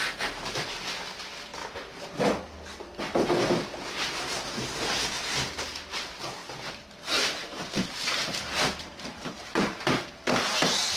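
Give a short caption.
Packing paper and corrugated cardboard being handled: irregular rustling, crinkling and scraping, with a few sharp knocks of cardboard, as a framed picture is wrapped and packed into a cardboard carton.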